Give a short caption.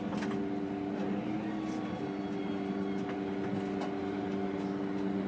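City bus diesel engine running steadily at low, even revs while the bus creeps up behind a bus at a stop.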